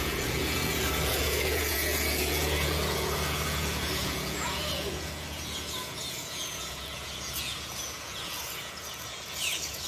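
A motor vehicle's engine passing on the road, growing to its loudest about one and a half seconds in and then fading away. Birds chirp through the second half.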